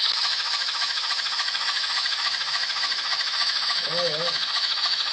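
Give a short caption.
Narrow-gauge model freight train rolling along the track.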